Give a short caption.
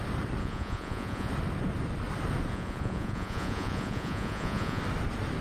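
Wind rushing over the onboard camera of a model FPV plane.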